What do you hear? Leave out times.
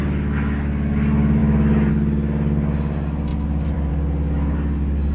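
Steady low engine drone in the background, swelling a little and easing off.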